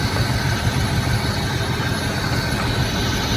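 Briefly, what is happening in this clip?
Homemade flywheel machine running, driven by a small 12 V electric motor: a steady, fast-pulsing mechanical hum from the spinning flywheel, bearings and crank linkage.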